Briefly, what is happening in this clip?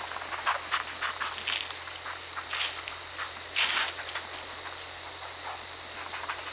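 A steady, high, finely pulsed cricket trill, with scattered light rustles and ticks of a mouse moving through dry twigs and sand.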